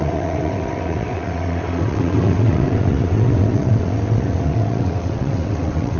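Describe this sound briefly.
Steady low mechanical hum and rumble of a dark indoor boat ride.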